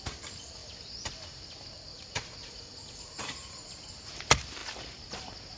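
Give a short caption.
Steady high-pitched drone of insects.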